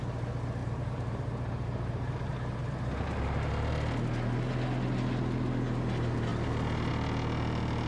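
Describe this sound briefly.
Fishing boat's engine running steadily under way.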